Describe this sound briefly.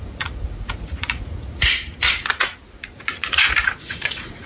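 Die-cast metal toy cars being handled: scattered sharp clicks and clacks and short rattles.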